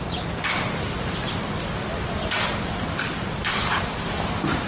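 Outdoor ambience: a steady low hum with faint, high bird chirps, broken by four short, sharp clicks or snaps about a second apart.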